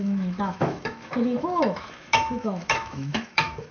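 A metal spoon stirring a thick yogurt and spice marinade in a glass dish, scraping and clinking against the glass. Near the end, three sharp knocks of the spoon on the dish, two of them leaving a brief ring.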